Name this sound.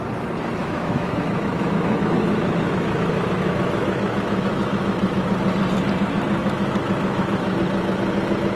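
truck engine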